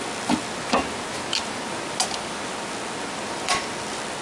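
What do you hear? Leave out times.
Sharp metallic clicks as a T-handle Allen wrench is fitted into and turned in the socket-head screws of an electric motor's end flange, tightening them a little at a time. About five clicks come at uneven spacing.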